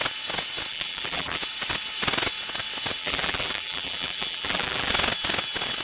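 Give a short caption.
Zucchini being grated on a flat handheld metal grater.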